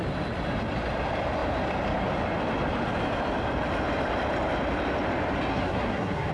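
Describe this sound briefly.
Freight cars of a CSX manifest train rolling past: a loud, steady noise of steel wheels running on the rails.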